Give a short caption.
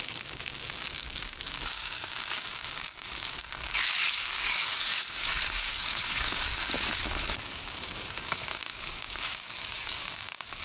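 Venison steak sizzling in hot oil in a frying pan over a twig stove.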